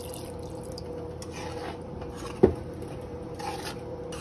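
Water poured from a glass into a pan of chicken curry, then a spoon stirring and scraping through the gravy, with one sharp knock about two and a half seconds in, over a steady low hum.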